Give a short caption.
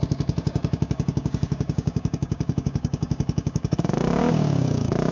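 Yamaha R15's single-cylinder four-stroke engine running through a Sakura aftermarket carbon-fibre muffler. It is revved.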